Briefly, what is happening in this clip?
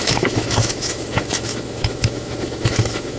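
Irregular light clicks and snaps as jumper wires are pulled off a ribbon cable and cut with small flush cutters.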